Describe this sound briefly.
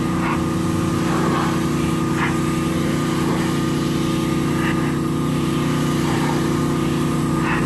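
A small engine running steadily.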